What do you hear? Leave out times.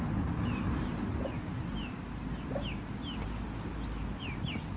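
Month-old Silkie chicks peeping over and over in short, high chirps.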